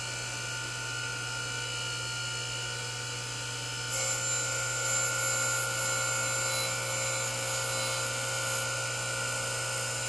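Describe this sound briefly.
Sharp SG-618 surface grinder running, its wheel spindle giving a steady hum and whine while the wheel grinds a workpiece on the magnetic chuck.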